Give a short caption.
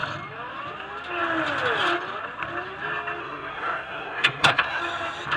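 TCM 706 loader's engine and hydraulics running close up, the pitch sagging under load and recovering a few times as the bucket works. A couple of sharp metallic clunks.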